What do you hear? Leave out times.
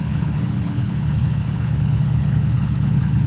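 1991 Morgan Plus 8's 3.9-litre Rover V8 idling steadily with a deep, even rumble.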